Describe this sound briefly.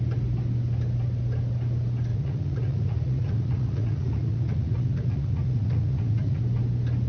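Antique German pendulum wall clock ticking steadily over a steady low hum.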